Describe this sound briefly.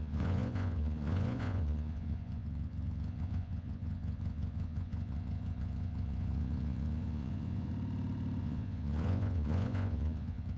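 Classic scrambler motorcycle's engine running at idle.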